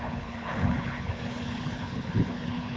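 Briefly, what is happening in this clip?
Tigercat 250C knuckleboom log loader running.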